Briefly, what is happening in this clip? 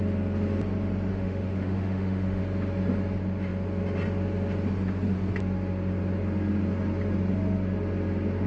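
Diesel engine of a Liebherr 914 excavator running steadily, heard from inside its cab, with the hydraulics working the block clamp.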